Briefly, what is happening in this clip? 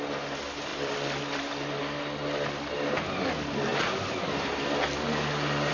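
Small Gather Sport jet boat's engine running at speed with a steady drone.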